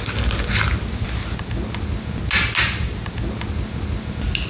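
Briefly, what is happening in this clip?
Plastic slime containers handled and opened by hand: a string of sharp clicks, snaps and crackles from the plastic lids and tubs.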